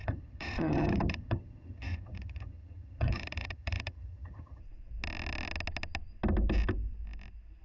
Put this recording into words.
A dead tree moving against another in the wind created unpredictable rhythms and patterns of creaks. The internal sounds can be heard by putting your ear on the trunk and were recorded with a contact mic. The external sounds were also recorded in sync. This track is mix that moves from the outside to the inside of the tree and back. Inside the wind blowing through the tree top creates lovely, but quiet, bass frequencies. Outside a chiffchaff calls nearby and later a blackbird sings.